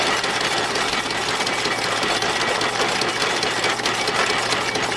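Antique diamond core drilling machine running, a fast, even mechanical clatter with a steady hiss.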